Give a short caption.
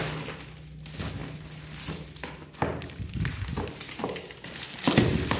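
Black plastic parcel bag and clear packing tape being torn and pulled off a bubble-wrapped box by hand, crinkling and crackling in irregular bursts.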